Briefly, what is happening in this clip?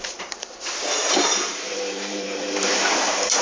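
Hoover front-loading washing machine taking in water for the final rinse.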